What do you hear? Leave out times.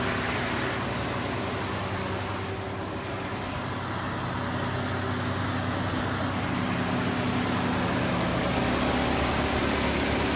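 A military 2½-ton truck's carbureted, governed engine runs steadily at idle.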